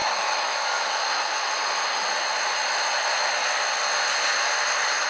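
Model Southern Railway diesel locomotives running light toward and past the camera: a loud, steady mechanical drone with a hiss and high whine, holding level throughout.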